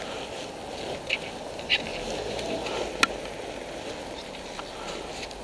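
Rustling and handling noise close to the microphone, with a few sharp clicks, the strongest about two and a half seconds in, over a steady street background.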